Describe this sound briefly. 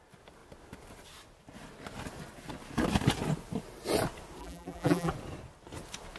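Hiking boots scrambling over loose scree and broken rock.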